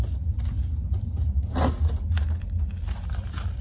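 Brief scrapes and rustles of hands working the plastic rain barrel and its lid, over a steady low rumble.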